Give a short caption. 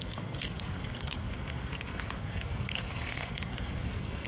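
Several cats eating dry kibble from a metal tray: irregular crisp crunches and small clicks, many overlapping.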